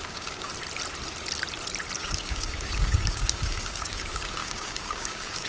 Cipressa, Imperia, Italien - Small stream in the mountains
Small stream in the mountains of Liguria. Later on you hear church bell.